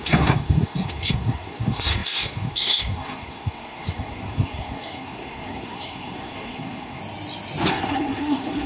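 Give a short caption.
QT4-18 automatic hydraulic block machine running its automatic cycle.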